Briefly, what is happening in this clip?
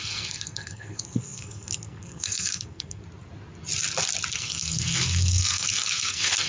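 Clear plastic wrapping film crinkling and rustling as hands handle and pull at it, in several bursts, with a few light knocks.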